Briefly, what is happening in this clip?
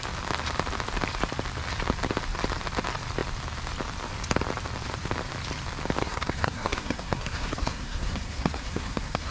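Steady rain falling, with raindrops pattering on an umbrella held overhead: a continuous hiss dotted with many sharp individual drop hits.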